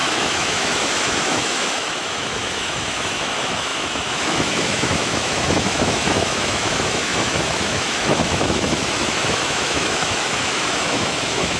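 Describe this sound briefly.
North Sea surf washing onto the beach, a steady rushing noise.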